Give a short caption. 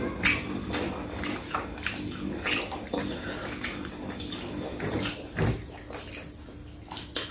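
Close-up eating sounds of pounded yam and tomato pepper soup eaten by hand: scattered wet chewing, lip smacks and small clicks at an irregular pace, fairly quiet, over a faint steady hum.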